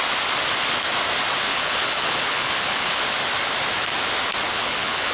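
Steady hiss of outdoor ambience in a pasture, with one sharp click about four seconds in.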